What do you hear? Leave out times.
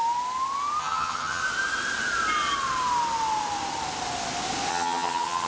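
An emergency vehicle siren in a slow wail.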